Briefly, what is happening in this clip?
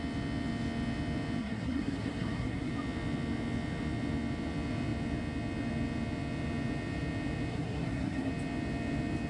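Steady cabin noise of a Boeing 737-800 climbing out after take-off: the rush of its CFM56 jet engines and airflow.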